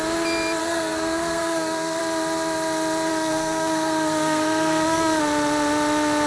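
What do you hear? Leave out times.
Whine of a mini H quadcopter's Tiger MT1306 3100kv brushless motors spinning 5x3 two-blade props, heard from the camera mounted on the quad.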